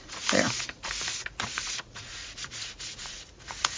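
Hands rubbing and smoothing a sheet of glued-down paper flat onto a paper envelope cover: a run of soft, dry swishes, with a light tap near the end.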